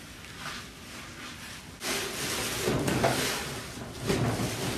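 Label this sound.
plastic bag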